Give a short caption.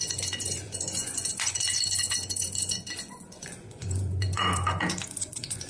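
A metal saucepan being moved and set down on a stone kitchen counter: light clinks and scrapes.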